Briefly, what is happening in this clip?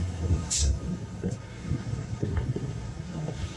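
Engine and road noise of a moving van heard from inside the cabin.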